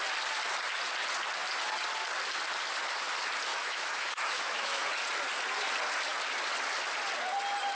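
Large seated audience giving a standing ovation: dense, steady applause, with a few cheers rising over it.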